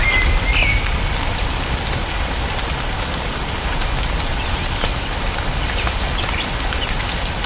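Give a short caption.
Forest ambience: a steady high-pitched insect drone.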